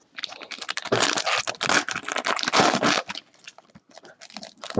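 Foil wrapper of a Panini Court Kings basketball card pack being torn open by hand: crinkling and tearing for about three seconds, then a short crinkle near the end.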